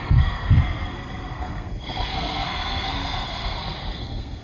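A woman breathing in a held yoga bridge pose: one long, soft breath of about two and a half seconds, starting about two seconds in. A couple of faint low bumps come near the start.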